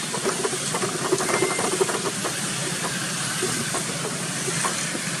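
Steady outdoor background rumble, with scattered light crackles and rustles of monkeys' feet in dry leaf litter, thickest in the first half and thinning out as the monkeys settle.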